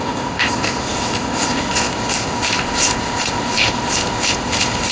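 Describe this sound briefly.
Small T5 Torx screwdriver undoing tiny screws in a phone's plastic casing.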